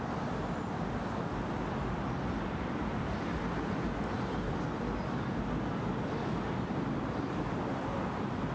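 Steady road traffic noise, an even wash with no single vehicle standing out.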